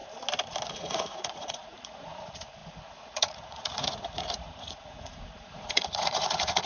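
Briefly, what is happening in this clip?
Amstrad CPC464 keyboard and plastic case being taken apart by hand: a screwdriver working small screws out of the keyboard's metal backplate.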